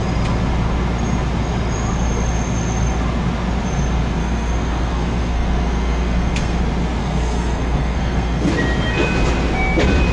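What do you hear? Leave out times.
Cabin sound of a JR West 221 series electric train running: a steady low rumble of wheels on rail.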